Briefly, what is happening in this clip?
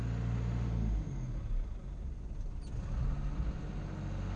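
Mazda T4000 truck's engine running and revving as the truck moves off slowly, heard from inside the cab.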